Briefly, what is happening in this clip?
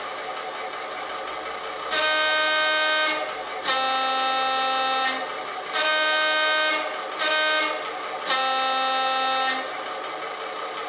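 DCC sound decoder recording of a British Rail Class 29 diesel locomotive, played through the model's small onboard speaker: the engine idles steadily.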